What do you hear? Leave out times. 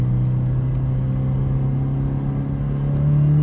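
2017 Subaru WRX's turbocharged 2.0 L flat-four, heard from the cabin while driving.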